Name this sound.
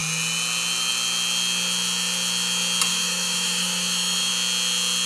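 rotary tool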